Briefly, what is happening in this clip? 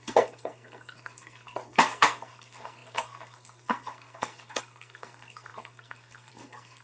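Water dripping into an aquarium.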